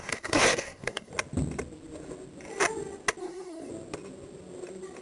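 Close rustling, scraping and knocking of clothing and gear against the microphone, with a few sharp clicks, as the camera is handled and carried in the dark.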